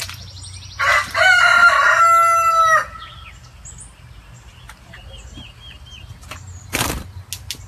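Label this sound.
rooster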